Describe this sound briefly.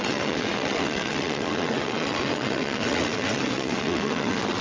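Double-stack intermodal container train rolling past: a steady, loud noise of the well cars' steel wheels running on the rails, with faint humming tones that waver slowly in pitch.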